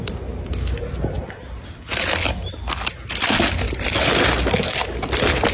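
Plastic snack wrappers crinkling and rustling as monkeys grab wrapped cakes out of a cardboard box; the crinkling starts about two seconds in and becomes dense and busy.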